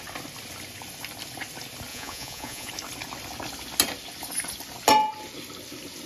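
Chicken curry gravy bubbling at a steady boil in a pot, thickening as it cooks down. A few sharp metal clinks from the ladle and steel plate sound over it, one about two-thirds of the way through ringing briefly.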